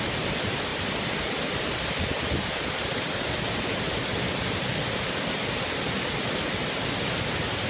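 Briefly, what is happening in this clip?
Waterfall pouring over a rock ledge into a plunge pool: a steady, loud rush of falling water.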